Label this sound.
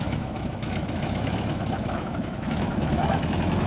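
van engine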